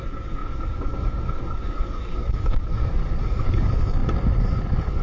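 A trawler's engine running with a low rumble and a steady high whine, while wind buffets the microphone in gusts. A couple of brief knocks come about two and a half and four and a half seconds in.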